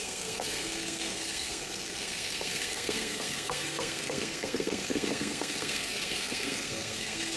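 Rice and sausage pulao sizzling steadily in a nonstick frying pan while it is stirred with a wooden spatula, with light scrapes and taps of the spatula against the pan between about two and a half and five and a half seconds in.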